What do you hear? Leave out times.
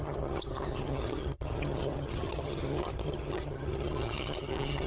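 Crushed ice crunching close up as it is bitten and chewed, many irregular crackly crunches, with a metal spoon scraping through the icy bowl.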